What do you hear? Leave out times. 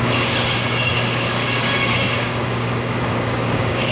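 Helle circular sawmill with top saw running, a steady deep motor hum throughout.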